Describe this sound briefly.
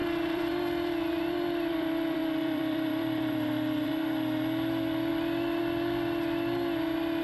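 Quadcopter's electric motors and spinning propellers, heard close up from the camera mounted on its frame: a steady, loud, buzzing whine whose pitch wavers slightly up and down with the throttle.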